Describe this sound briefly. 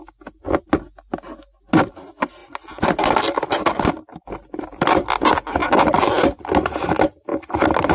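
Clear plastic blister packaging crinkling and crackling under the fingers as it is pried loose from its card backing. It goes in irregular stretches with short pauses.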